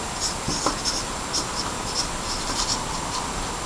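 Whiteboard marker writing a word on a small whiteboard: a run of short, faint strokes.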